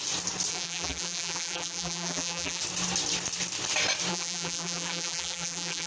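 Hot oil sizzling in a steel kadai, with many small crackles and pops, as dried red chillies, mustard seeds and urad dal fry for a South Indian tempering.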